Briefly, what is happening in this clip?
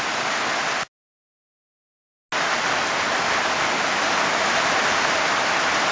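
Heavy downpour, a steady hiss of rain falling.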